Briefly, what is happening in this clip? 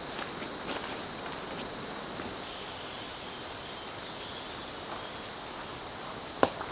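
Steady high-pitched drone of forest insects.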